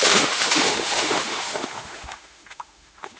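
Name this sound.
water splashing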